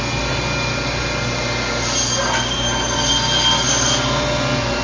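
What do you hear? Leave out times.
Electric meat band saw running with a steady hum, its blade giving several bursts of a high-pitched squeal as beef on the bone is pushed through it.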